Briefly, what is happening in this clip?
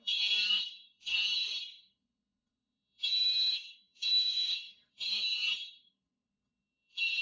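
Mircom (MGC) FH-400-RR fire alarm horn sounding in the temporal-3 (Code 3) evacuation pattern.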